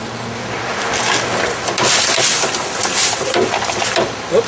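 Irregular clicks and knocks of a plastic soda bottle being handled and fitted onto the metal fitting of a hand-pump pressure rig, with a short squeak near the end.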